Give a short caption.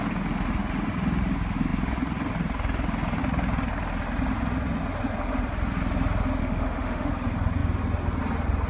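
Bell Boeing CV-22 Osprey tiltrotor flying low in helicopter mode, nacelles tilted up: a steady, loud drone of its two large proprotors and twin Rolls-Royce AE 1107C turboshaft engines.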